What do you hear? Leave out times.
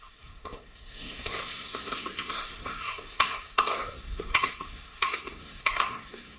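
A steel spoon scrapes cooked vegetables and dal out of a pressure cooker into a hot frying pan.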